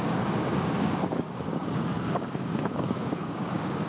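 Steady road and wind noise inside a car's cabin at highway speed, with a few light clicks in the middle.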